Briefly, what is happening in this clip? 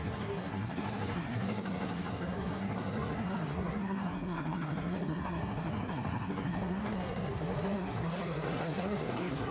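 Model railway trains running on the layout's track: a faint steady running sound.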